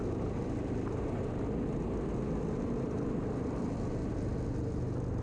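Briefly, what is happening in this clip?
A homemade reverse trike's 185 cc engine running steadily under way, heard close up with road and wind noise.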